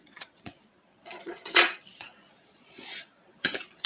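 Hard plastic trading-card holders being handled: a few light clicks and short plastic-on-plastic scrapes, the loudest scrape near the middle, as a card is slid into a rigid toploader and set down among acrylic card stands.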